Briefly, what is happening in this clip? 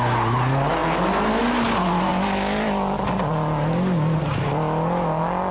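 Rally car engine at speed, its revs rising and falling again and again as it shifts up and brakes for corners.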